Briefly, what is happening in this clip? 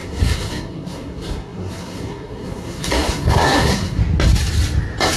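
Metal spoon scraping and clinking against a stainless-steel bowl as marinated prawns are stirred, in short irregular strokes.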